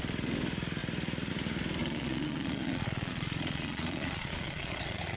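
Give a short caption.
Dirt bike engines at low speed, close to the microphone. The revs rise and fall over and over as the throttle is worked on and off over rough trail ground.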